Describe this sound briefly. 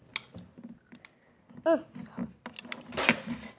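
Jolly Rancher hard candies being unwrapped and handled: scattered small clicks and wrapper crinkles.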